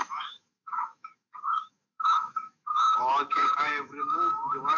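Video-call audio breaking up: short clipped voice fragments, then a steady high feedback whistle under echoing speech from about halfway on. This is acoustic feedback from a caller's two devices picking each other up.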